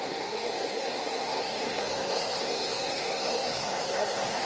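Hand-held hair dryer running steadily on its highest heat setting at first speed, a continuous rush of air with a hum. A high whine in it rises a little about one and a half seconds in.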